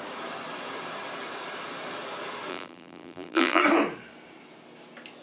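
Handheld gas torch flame hissing steadily as it heats the solder joint, cut off abruptly about two and a half seconds in. About a second later a person coughs once, loudly.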